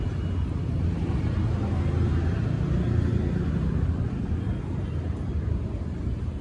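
Street traffic: a steady low rumble of car and motorcycle engines driving past close by, easing a little in the second half.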